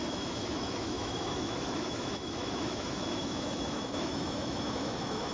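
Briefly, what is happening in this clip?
Steady jet engine noise: a constant rumble with a high-pitched whine held over it.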